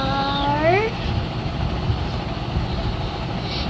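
A single drawn-out vocal call, about a second long, that rises in pitch toward its end, over a steady low background hum.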